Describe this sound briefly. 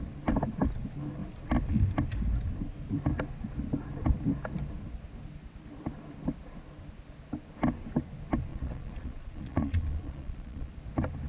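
Water slapping against a plastic kayak hull, over a steady low rumble of wind on the microphone. Irregular knocks and clicks run through it.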